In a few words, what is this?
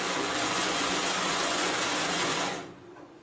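sewing machine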